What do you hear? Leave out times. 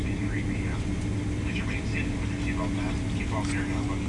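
Cabin noise inside a Boeing 767-300 airliner taxiing: a steady low rumble from the engines and airframe.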